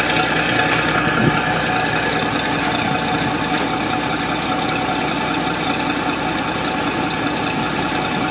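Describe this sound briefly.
Ford Falcon engine idling steadily, its exhaust running quietly through a newly fitted Walker muffler.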